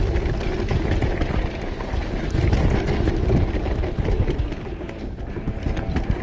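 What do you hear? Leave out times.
Mountain bike ridden over rough, rocky ground.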